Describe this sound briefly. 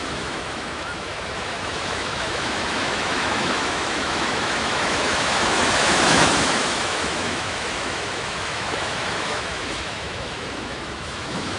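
Ocean surf.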